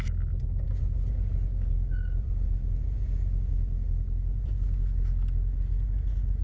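Mildly built small-block Chevy V8 in a 1980 Oldsmobile Cutlass drag car idling steadily, loud and deep.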